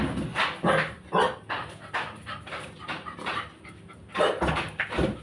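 A dog barking over and over, about two barks a second, with a short pause about four seconds in.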